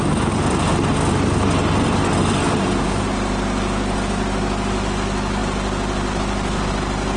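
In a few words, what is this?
boat engine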